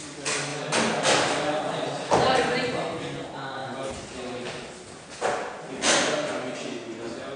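Students' voices, several people talking at once in indistinct classroom chatter, with a few sharp knocks and thumps scattered through.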